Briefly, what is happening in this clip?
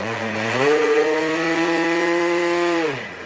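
Saito three-cylinder four-stroke radial engine on a scale Deperdussin model airplane, with the throttle opened and closed over and over.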